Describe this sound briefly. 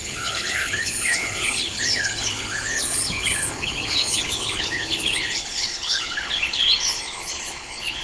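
Many birds chirping and calling at once in a dense, continuous chorus of short high chirps.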